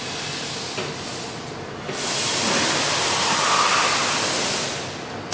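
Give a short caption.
Pasquato TTP sheeter running a cut with its safety guard closed.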